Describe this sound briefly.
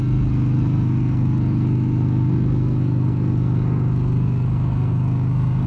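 1996 Harley-Davidson XLH883 Sportster's air-cooled 883 cc V-twin engine running steadily at cruising speed.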